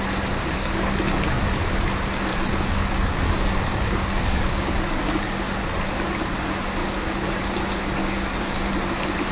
Soundscapes > Nature
Lime Grove thunderstorm #1
The beginnings of a largish thunderstorm; 30 seconds of rain followed by a modest thundercrack followed by a bass echo, another 70 seconds of rain followed by a similar thundercrack and echo. No recording overload. Recorded on an Edirol field recorder in Thornton-Cleveleys (UK) on 1st July 2009.
ambience, bass-rumble, build-up, clean, downpour, Field-recording, high-quality, Lightning, loopable, modest, Nature, Rain, reverberation, sequence, soundscape, Storm, Thunder, thunder-crack, Thunder-storm, Thunderstorm, uk-weather, urban, Weather